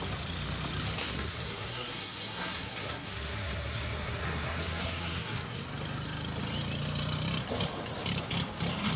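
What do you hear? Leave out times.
An engine running steadily.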